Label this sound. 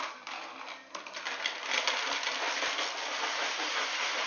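toy lawn mower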